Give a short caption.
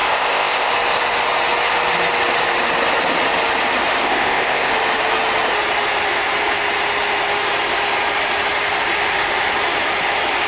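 Champion magnetic drill's motor running an annular cutter through thick steel with a steady high whine.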